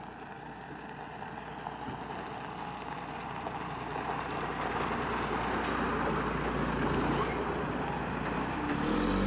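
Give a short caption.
The diesel engine of a 1986 Peterbilt 310 front-load garbage truck runs as the truck approaches.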